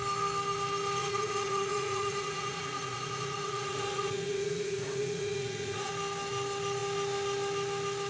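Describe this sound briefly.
CNC router spindle running with a steady whine while its engraving bit cuts into a brass plate.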